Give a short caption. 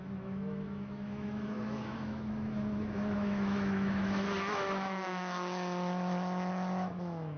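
BMW E36 race car's engine pulling hard on track, holding a steady note that grows louder as the car passes close by, with a rush of noise at its loudest.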